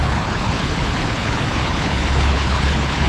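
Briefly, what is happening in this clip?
A fast river running high with spring run-off.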